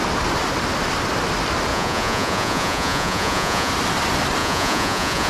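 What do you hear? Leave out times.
River rapids rushing steadily through an open channel between ice and snow, a constant wash of water noise; strong current at the drop keeps this stretch from freezing.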